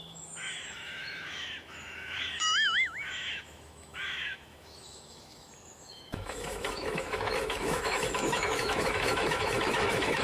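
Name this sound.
diesel engine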